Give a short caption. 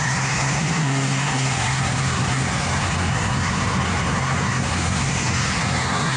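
Valtra N103 tractor's four-cylinder diesel engine running steadily under load, powering a front-mounted Trejon Optimal snow blower, with a constant rushing hiss of snow being cut and thrown from the chute.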